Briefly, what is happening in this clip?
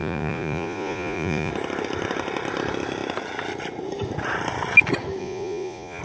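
Radio-controlled model P-47's internal-combustion engine running at low throttle on the landing approach.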